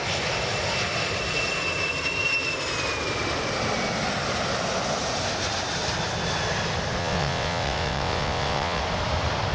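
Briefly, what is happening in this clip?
Boeing 747-400 airliner on landing approach, its four jet engines giving a loud, steady roar.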